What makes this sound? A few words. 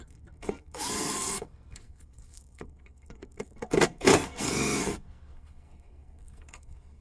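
impact driver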